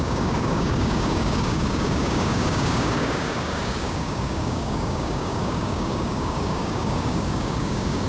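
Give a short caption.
Heavy ocean surf breaking and washing up the sand in a big swell.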